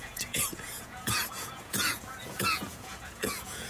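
A man coughing, about five short coughs spaced over the few seconds, while smoking a blunt in a smoke-filled enclosed space.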